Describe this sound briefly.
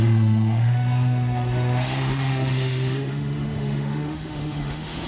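Nissan Patrol's engine pulling the 4x4 through deep river water.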